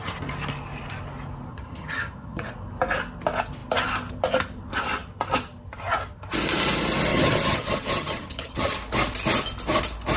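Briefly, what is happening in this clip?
Scattered clicks and knocks of objects being handled.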